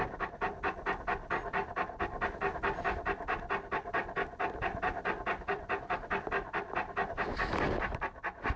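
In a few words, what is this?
dog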